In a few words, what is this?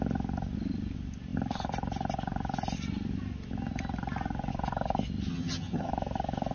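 cat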